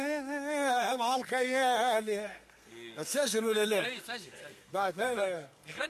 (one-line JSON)
{"title": "زنقة الشماعية, سوق البلاغجية, Tunis, Tunisie - Tunis - Souk", "date": "2017-06-14 11:00:00", "description": "Tunis\nAmbiance dans le Souk", "latitude": "36.80", "longitude": "10.17", "altitude": "28", "timezone": "Africa/Tunis"}